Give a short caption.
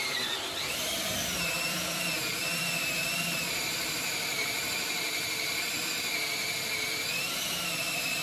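Hole saw in a DeWalt cordless drill cutting down through a hard laminate floor. It gives a continuous high, wavering squeal over the drill's whirr.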